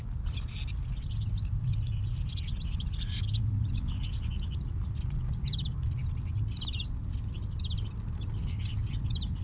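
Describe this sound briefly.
Many small songbirds chirping and twittering in short, high calls over a steady low rumble.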